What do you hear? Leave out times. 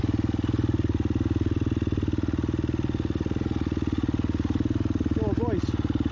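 Enduro dirt bike engine running at a steady, even pitch while riding along a trail.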